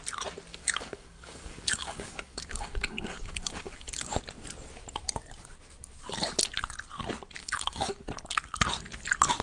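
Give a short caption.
Close-miked chewing of red grapes.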